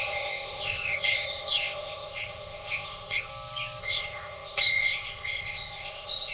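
Chimes ringing softly: several long, overlapping held tones with lighter high tinkles scattered over them, and one brighter strike about five seconds in.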